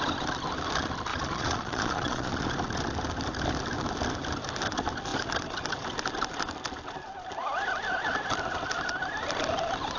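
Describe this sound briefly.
Slash RC short-course truck driving over grass, heard from its onboard camera: a constant noisy rush of drivetrain and tyres, with a motor whine that rises and falls in pitch as the throttle changes.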